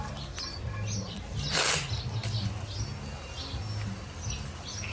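Small birds chirping faintly in short high calls, over a low uneven hum. About two seconds in comes one short rustling noise, the loudest sound here.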